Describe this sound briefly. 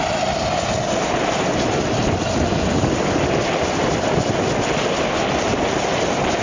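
Jet engine ground start cart running loud and steady, a constant whine over a broad rush of air noise, as it spools up the jet car's turbine for a start.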